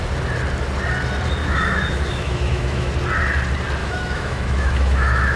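A crow cawing three times, harsh caws roughly a second and a half to two seconds apart, over a low steady rumble.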